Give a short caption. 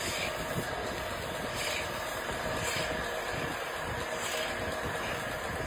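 Metal-spinning lathe running while a hand-held steel tool presses a spinning aluminium blank over its form to shape a cooking pot: a steady machine noise of motor and metal rubbing, with a few sharp clicks.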